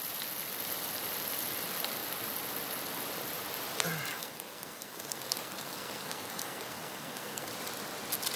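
Chicken and spices sizzling in oil in a frying pan over a wood fire: a steady hiss, with a couple of faint clicks.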